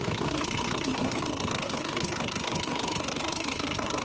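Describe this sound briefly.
A 1927 Ford Model T's four-cylinder engine running steadily while the homemade tractor pulls a walking plow through the soil.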